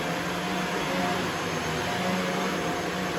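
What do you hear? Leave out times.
Shark upright vacuum cleaner running continuously while pushed back and forth over carpet: a steady motor hum under a loud rush of air.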